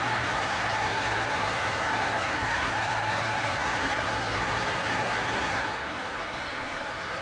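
Semi-truck's engine idling with a steady hum, turning a little quieter about five and a half seconds in.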